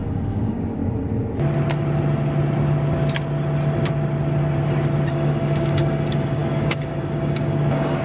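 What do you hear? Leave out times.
Combine harvester running steadily with a low engine hum.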